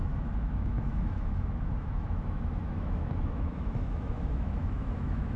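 Steady low rumble of road and engine noise inside a car's cabin while driving in slow highway traffic.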